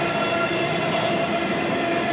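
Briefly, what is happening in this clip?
Auto rack cars of a freight train rolling past at speed, with a loud steady rumble and clatter of wheels on rail. A steady ringing tone at several pitches runs under it.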